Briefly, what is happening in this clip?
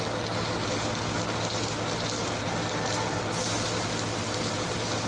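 Submerged arc welding tractor working a seam.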